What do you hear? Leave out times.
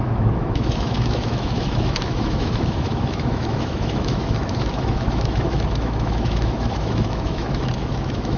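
Rain hitting a small car's windscreen over steady road and tyre noise, heard from inside the cabin while driving on a motorway.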